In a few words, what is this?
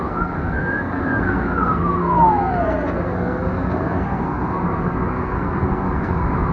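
siren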